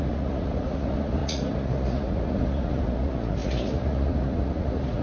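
Interior running noise of a London Overground Class 710 electric train moving along the line: a steady low rumble of wheels on rails, with two brief clicks, about one and a half and three and a half seconds in.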